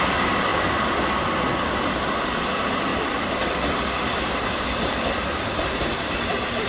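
Electric railcar ETi 410 running slowly along the track: a steady, even rolling noise from the approaching train.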